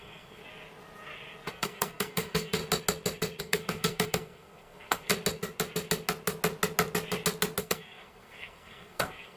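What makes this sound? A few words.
planer housing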